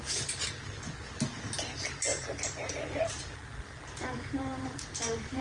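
Clicks and rustles of handling as a trombone is picked up and readied, then four short held notes of about the same low-middle pitch in the last two seconds, the first trombone sounds or warm-up buzzes before playing.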